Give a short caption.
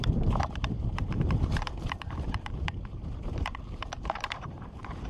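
Fully rigid Redline Monocog singlespeed mountain bike clattering down a dirt trail: a quick, irregular run of sharp knocks and rattles as the bike bounces over the ground.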